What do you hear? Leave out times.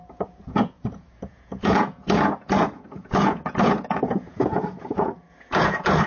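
Small hammer driving nails into a wooden board.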